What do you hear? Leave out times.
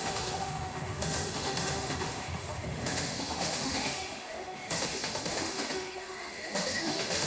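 CSX freight train of autorack cars passing close at speed: steady rumble and rattle of steel wheels on the rails.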